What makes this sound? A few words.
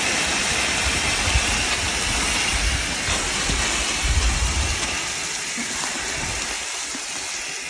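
hose spray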